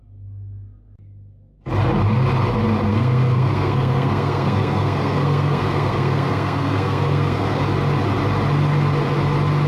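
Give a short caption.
Elekta countertop blender blending chikoo and milk.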